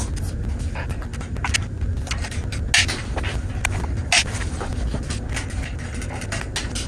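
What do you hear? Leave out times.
Hand caulking gun clicking as its trigger is squeezed to lay a bead of urethane sealant.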